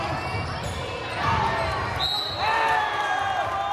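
Basketball game sounds in a gym: a ball bouncing on the hardwood court, sneakers squeaking and voices shouting, with several sliding squeaks and shouts in the second half.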